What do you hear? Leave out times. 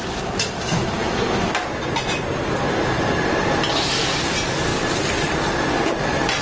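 Metal spatula scraping and clanking against a wok, many sharp irregular clanks over steady kitchen noise, as an egg-wrapped pad thai is folded and turned out.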